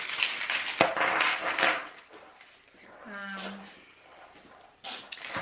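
Clear plastic bag crinkling as it is opened and unwrapped, with a sharp click about half a second in. About halfway through comes a short hummed 'mm' from a voice, and a couple of sharp clicks near the end.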